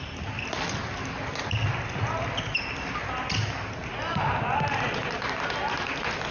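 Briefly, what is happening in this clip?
Badminton rally in a sports hall.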